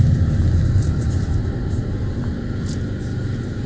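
Low, steady rumble of a car's road and engine noise heard from inside the cabin of a moving car, easing slightly toward the end.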